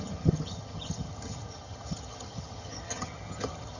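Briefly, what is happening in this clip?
Knife work on a lamb carcass as the loin is cut and pulled free: faint, scattered small taps and knocks of the blade and the handled meat.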